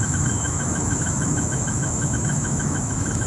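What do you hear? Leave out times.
Steady high-pitched trilling chorus of insects, with a couple of faint clicks early on.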